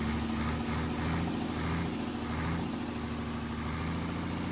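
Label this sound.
diesel engine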